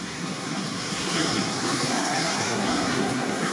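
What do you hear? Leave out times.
An off-road SUV racing past at full throttle on a loose dirt track, its engine revving hard while the tyres spin and throw up dirt.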